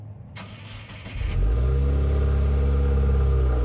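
A 2016 Subaru WRX's turbocharged 2.0-litre flat-four starting through the stock exhaust. The starter cranks for about a second, then the engine catches and flares to a loud, low, deep high idle, its pitch easing down slightly near the end.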